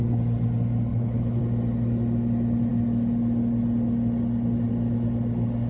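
Engines and propellers of a twin Cessna 340 heard inside the cockpit in flight: the two turbocharged six-cylinder piston engines make a loud, steady drone with a strong low hum that does not change.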